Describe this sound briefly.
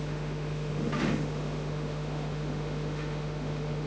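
Steady electrical mains hum with faint room noise.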